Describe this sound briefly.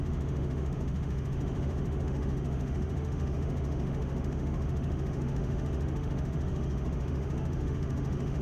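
Robinson R44 helicopter in cruise flight, heard from inside the cabin: the steady, even drone of its piston engine and main rotor.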